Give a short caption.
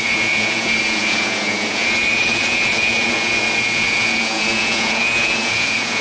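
Multicopter's electric motors and propellers whining steadily, heard close up from a phone mounted on the craft; the high whine shifts slightly up and down in pitch as it flies.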